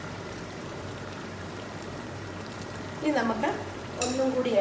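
Chicken thoran simmering in an open pot, a steady soft bubbling as its liquid boils off. A voice comes in about three seconds in, with a brief clink about a second later.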